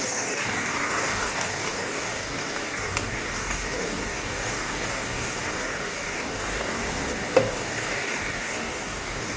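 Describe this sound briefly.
Wooden spoon stirring cooked bulgur in an unglazed clay pot: a faint scraping and rustling hiss of the grains.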